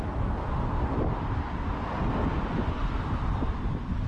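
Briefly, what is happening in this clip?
Wind rumbling on the microphone.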